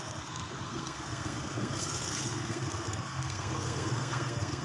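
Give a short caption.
Steady street traffic with running engines, and now and then a sharp knock of a cleaver chopping roast poultry on a thick wooden block.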